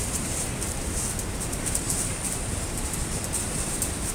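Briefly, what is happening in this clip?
Graviner Mk6 oil mist detector's alarm buzzer.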